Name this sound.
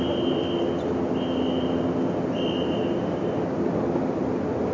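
high call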